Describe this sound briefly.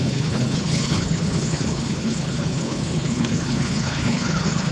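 Steady low rumble of outdoor background noise.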